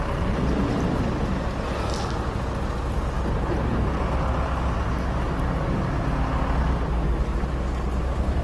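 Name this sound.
traffic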